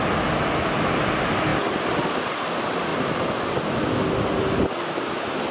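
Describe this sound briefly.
Ocean surf: a steady wash of breaking waves, with some wind on the microphone.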